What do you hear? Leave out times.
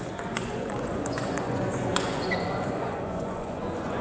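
Table tennis balls clicking off paddles and tables at irregular intervals, over a steady murmur of people talking in a large sports hall.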